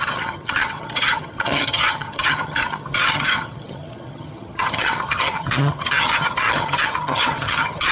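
Dried cacao beans rattling and clicking against a nonstick frying pan as they are stirred with chopsticks during dry roasting. The clicking stops for about a second a little before the middle, then carries on.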